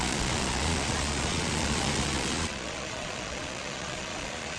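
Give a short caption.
Large waterfall's steady, dense rushing of falling water.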